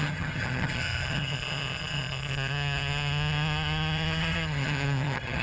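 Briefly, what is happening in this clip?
Two-stroke racing kart engine at racing speed, its pitch climbing steadily along the straights and dropping sharply into the corners several times.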